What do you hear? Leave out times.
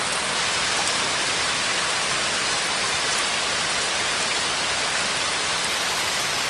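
Steady rain: an even hiss that does not change.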